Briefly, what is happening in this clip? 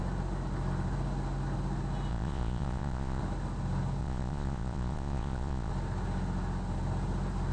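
A small canal cruiser's engine running steadily at low cruising speed, a constant low hum with no change in pitch.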